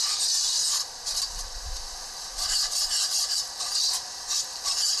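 A slotted spoon scraping and stirring a flour-and-oil roux on the bottom of a pot, in repeated strokes, over the sizzle of the bubbling roux.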